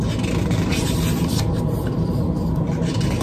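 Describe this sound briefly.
Glossy photo prints being flipped and slid against each other by hand, a soft rubbing with a few faint paper clicks over a steady low hum.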